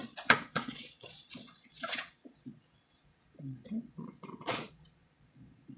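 Handling of takeout food packaging: paper wrapping and a foam clamshell container being unwrapped and moved, heard as irregular rustles and sharp clicks, the sharpest near the start and near the end.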